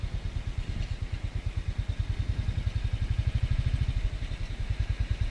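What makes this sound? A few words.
motorcycle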